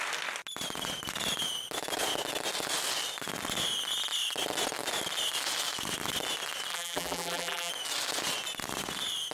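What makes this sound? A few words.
fireworks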